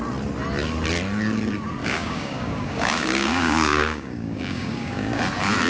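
Motocross bike engines revving hard as the bikes race up to the jump, their pitch rising and falling with each throttle blip. The loudest moment comes about three seconds in, as a bike goes close past.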